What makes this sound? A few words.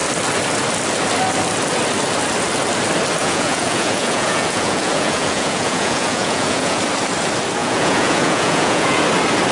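river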